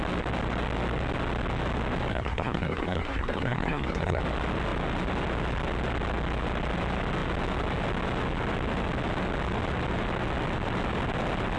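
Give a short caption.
FPV quadcopter's brushless motors and propellers droning steadily and loudly.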